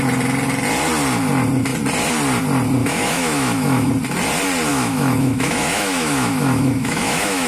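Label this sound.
motorcycle engine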